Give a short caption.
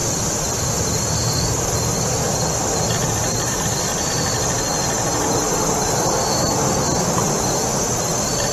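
Insect chorus in a field: a steady high-pitched trill with a rhythmic chirping just below it. A soft low rustle runs underneath.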